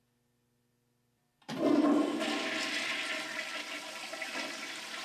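Toilet in a public restroom stall flushing: near silence, then about a second and a half in a sudden loud rush of water that carries on as a steady rushing.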